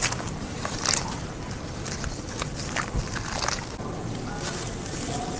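Hands squeezing and crumbling wet sand-and-cement paste in a tub of water: irregular crackles and crunches. A steady low rumble runs underneath.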